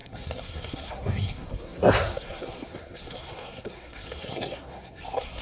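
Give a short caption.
Sea water lapping and sloshing against the side of a small fishing boat.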